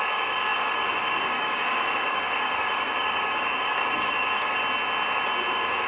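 A small electric motor running: a steady whine of several high tones over a hiss, shifting slightly in pitch near the end.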